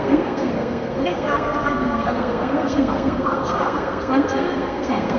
Gare Thiers, Nice, France - Train arriving
Location: Platform 1
Direction: facing North West
Recorder: ZOOM H1